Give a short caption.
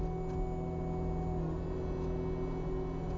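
Caterpillar skid steer's diesel engine running at full throttle, heard from inside the cab, with a steady whine on top, while the machine drives and pushes its grader blade.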